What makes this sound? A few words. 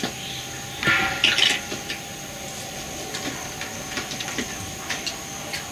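room tone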